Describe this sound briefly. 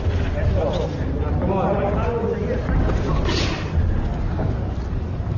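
Boxing gloves thudding as punches land.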